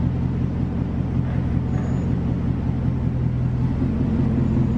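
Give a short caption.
Lexus SC400's 4.0-litre 1UZ-FE V8 idling steadily.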